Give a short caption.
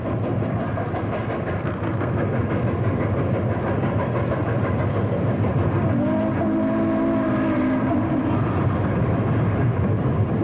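Steam passenger train running past.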